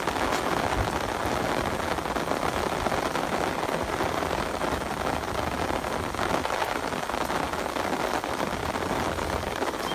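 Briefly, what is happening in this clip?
Heavy rain falling steadily, an even hiss that holds without a break.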